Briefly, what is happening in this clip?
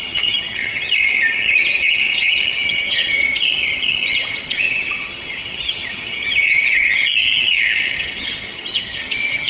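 Small birds chirping and singing in bouts of quick, high, repeated notes.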